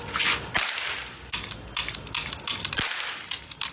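Toy cap gun firing a string of about ten sharp cracks in quick, uneven succession, the loudest under a second in, after a brief hiss.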